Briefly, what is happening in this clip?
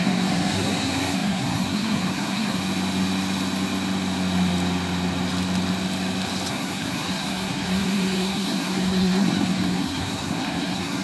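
Kubota DC70 Plus combine harvester's diesel engine running steadily under load as it harvests rice.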